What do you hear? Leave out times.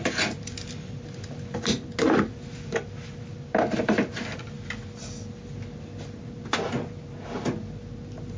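Scattered knocks and clacks of tools and parts being handled at a cue lathe.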